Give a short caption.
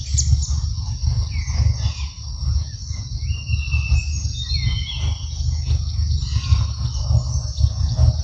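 Forest ambience.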